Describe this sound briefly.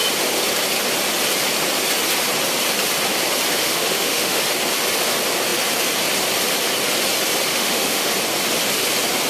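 Ice-making machine in an ice plant running with a loud, steady mechanical din while ice pours down its discharge chute into a steel hopper.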